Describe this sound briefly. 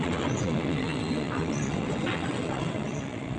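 Freight train of tank wagons rolling past close by: a steady rumble of steel wheels on rail with sharp clicks over the rail joints.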